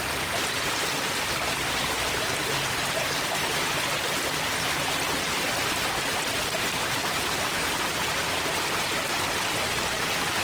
Saint-Victor, Marseille, Frankreich - Marseille, Jardin de la colline Puget - Small stream
Marseille, Jardin de la colline Puget - Small stream.
[Hi-MD-recorder Sony MZ-NH900, Beyerdynamic MCE 82]
Marseille, France, August 2014